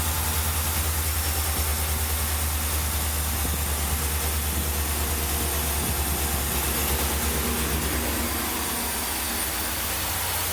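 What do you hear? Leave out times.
2019 Ram 1500 Rebel's 5.7-litre Hemi V8 idling steadily.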